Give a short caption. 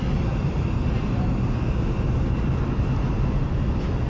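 Steady low outdoor rumble with a faint, steady high-pitched tone above it.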